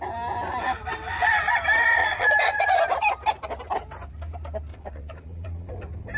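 A gamefowl rooster crows, one long wavering crow lasting about two seconds that starts about half a second in. Scattered light clicks follow, and another crow begins near the end.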